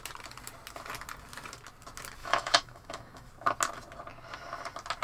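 Clear plastic bag crinkling as hands open it and take out small 3D-printed miniatures, with a few louder crackles about two and a half seconds and nearly four seconds in.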